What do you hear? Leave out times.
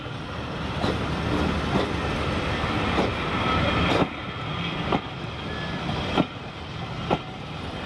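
Passenger coaches of a train rolling slowly past.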